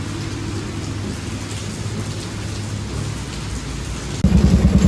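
A steady low rumble, then, about four seconds in, a loud single-cylinder motorcycle engine (Keeway Klight 202) running with an even, rapid low thumping.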